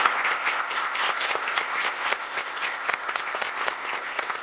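Audience and panelists applauding: many hands clapping in a dense patter that eases off a little near the end.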